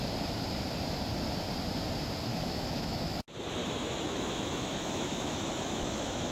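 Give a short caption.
River water rushing over a low concrete weir and down rocky rapids: a steady, loud noise of falling and churning water.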